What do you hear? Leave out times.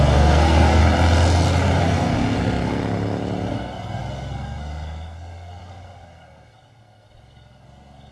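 Semi truck's diesel engine running.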